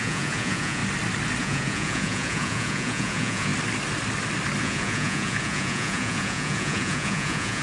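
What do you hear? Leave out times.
Water rushing steadily over a concrete weir, an even roar of falling and churning water.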